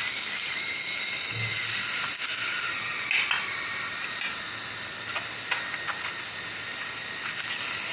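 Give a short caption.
Flatbread frying in clarified butter in a hot pan.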